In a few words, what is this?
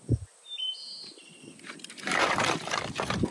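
hatchet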